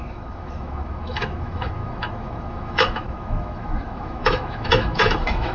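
Wooden chopsticks clicking and tapping against an air fryer's wire-mesh basket as pieces of raw chicken breast are set in, a few irregular light clicks with the sharpest about three seconds in and a cluster near the end.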